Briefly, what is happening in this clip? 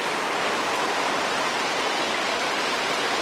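Steady, even rush of a rocky stream running over rapids.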